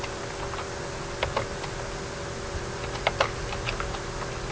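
Computer keyboard typing: scattered, light key clicks as an address is typed, over a faint steady hum.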